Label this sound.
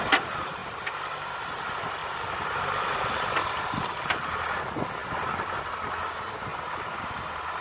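loader engine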